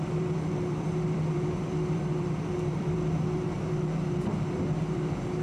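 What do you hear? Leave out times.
Steady cabin noise inside an Airbus A319 airliner as it taxis with its engines at idle, a constant rush with a low, even hum under it.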